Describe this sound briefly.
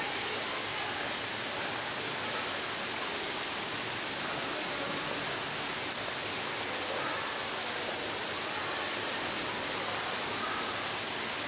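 Indoor swimming pool ambience: a steady, even rush of water noise filling the pool hall, with no clear separate strokes or splashes standing out.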